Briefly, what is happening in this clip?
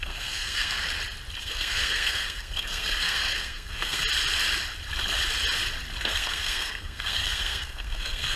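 RIB boat under way: its engine gives a steady low drone.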